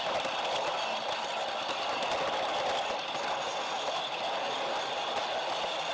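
HO-scale model train running along its track: a steady whirring rattle of wheels on rails, with faint scattered clicks.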